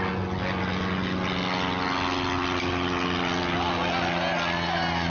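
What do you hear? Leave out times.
A steady, loud engine drone with a low hum beneath it, its pitch shifting slightly a couple of times. Faint voices are heard over it.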